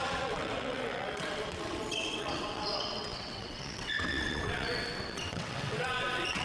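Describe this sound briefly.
Indoor futsal play in a reverberant sports hall: players shouting to each other, the ball being kicked and bouncing on the wooden floor, and shoes squeaking on the court.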